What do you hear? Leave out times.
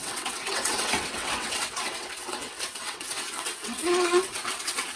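Potato-chip bags rustling and crinkling, and chips being crunched as people eat.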